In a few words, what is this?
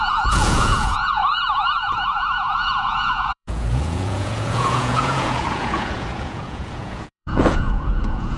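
siren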